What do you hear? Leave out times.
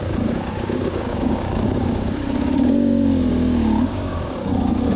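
Husqvarna enduro motorcycle engine running as it is ridden, revving up and down again and again as the throttle is opened and closed.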